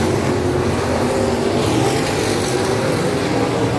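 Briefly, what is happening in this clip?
Super Stock dirt-track race cars running at racing speed, a pack of engines making a steady loud drone.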